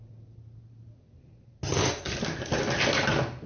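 Small plastic perm rods clattering and rattling against each other as one is picked out of a pile, a dense run of clicks that starts about two seconds in and lasts under two seconds.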